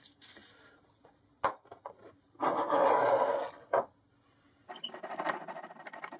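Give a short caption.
Steel jaws being fitted back into a four-jaw lathe chuck and run in on their new screws: irregular metal-on-metal scraping and clicking.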